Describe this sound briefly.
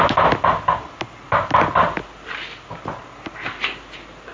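A spoon scraping sauce out of a frying pan into a bowl.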